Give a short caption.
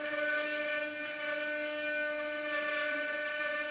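4-axis CNC wood router carving a wooden furniture leg: the spindle whines steadily at a high pitch while a small carving bit cuts the wood, with a hissing cutting noise that swells and fades.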